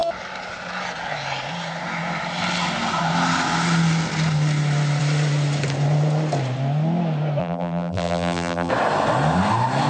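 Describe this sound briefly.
Small hatchback rally cars' engines revving hard through corners.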